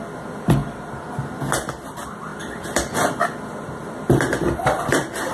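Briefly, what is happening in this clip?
A kitchen knife cutting a raw beetroot on a cutting board.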